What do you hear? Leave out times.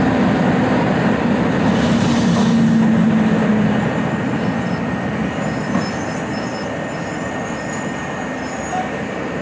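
A moving vehicle heard from on board: a steady running rumble with a droning hum.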